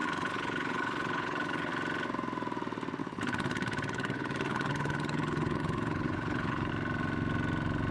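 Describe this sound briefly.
Kubota ZT155 single-cylinder diesel on a two-wheel walking tractor chugging under heavy load as it pulls a trailer through deep mud. The engine speed dips and recovers several times as it labours, and the sound changes abruptly at a few points between clips.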